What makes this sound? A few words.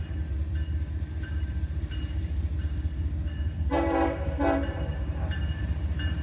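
freight train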